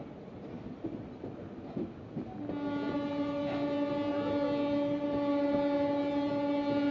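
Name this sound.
train horn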